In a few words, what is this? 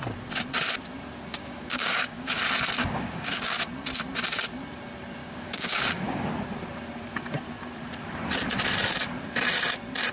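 welder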